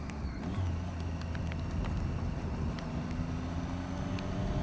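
Motorcycle engine running at a steady, moderate speed under a rush of wind noise, its pitch creeping up a little in the second half. Scattered light ticks and knocks come through as the bike rides over cracked, broken asphalt.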